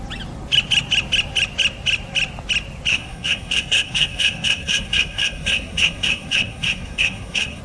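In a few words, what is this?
kingfisher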